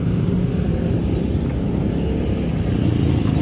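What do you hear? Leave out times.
Nearby road traffic: a motor vehicle's engine running, a steady low rumble.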